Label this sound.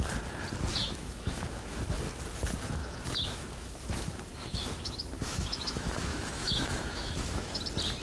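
footsteps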